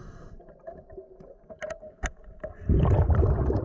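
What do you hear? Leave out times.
Scuba diver breathing through an open-circuit regulator underwater.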